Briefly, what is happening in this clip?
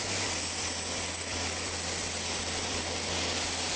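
Steady, loud aircraft engine noise with a constant high-pitched whine, holding an even level throughout.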